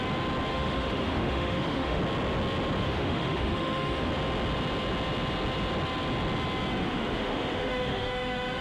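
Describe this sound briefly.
Onboard sound from an AXN model airplane in flight: the steady whine of its electric motor and propeller over loud wind rush on the camera.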